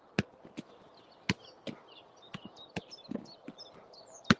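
A football being kicked and touched back and forth in a passing drill: a string of sharp, irregular knocks, the loudest about four and a half seconds in.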